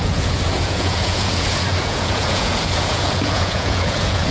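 Sea waves washing in over a rocky shore, a steady rush with wind rumbling on the microphone.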